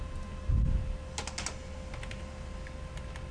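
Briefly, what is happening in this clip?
Computer keyboard keys being typed in short bursts.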